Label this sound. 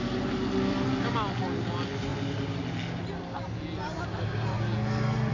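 race car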